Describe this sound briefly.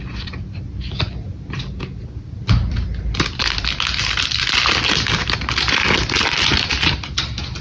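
Clear plastic wrapper of a trading-card pack being torn open and crinkled.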